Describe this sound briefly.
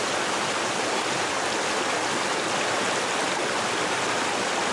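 Steady rushing of flowing stream water, even and unbroken throughout.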